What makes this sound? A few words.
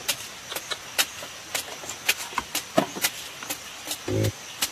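wild boar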